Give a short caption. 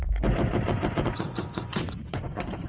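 Rapid automatic gunfire, shot after shot in quick runs.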